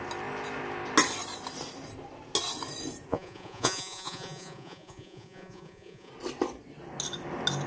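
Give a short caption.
A metal spoon clinking and scraping against a stainless-steel bowl and a porcelain rice bowl, in many short, irregular clinks through the meal.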